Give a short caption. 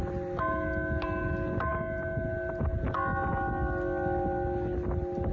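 Large bronze bell struck again and again with a wooden mallet at uneven intervals, each strike ringing on in several overlapping tones that carry under the next.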